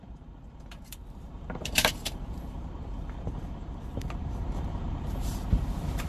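Semi-truck's diesel engine idling, a low steady rumble heard inside the cab, with scattered clicks and knocks of things being handled; the loudest knock comes about one and a half seconds in.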